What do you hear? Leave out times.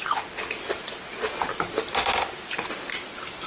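Biting into and chewing raw apple slices close to the microphone: an irregular run of crisp crunches.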